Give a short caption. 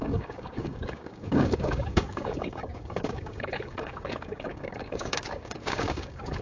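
Irregular knocks and clunks from a cargo van being loaded, over steady outdoor background noise, with faint voices now and then.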